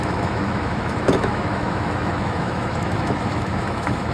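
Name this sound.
boiling water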